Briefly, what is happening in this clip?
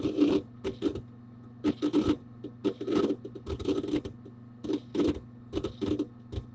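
Hard disk drive of a Dell Dimension 4700 desktop computer, heard from inside the case, busy with disk activity: irregular bursts of rapid seek clicking and chatter over a steady hum.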